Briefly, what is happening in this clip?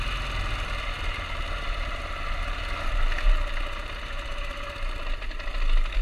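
2015 KTM 690 Enduro R's single-cylinder four-stroke engine running on a dirt trail, its note swelling and easing with the throttle.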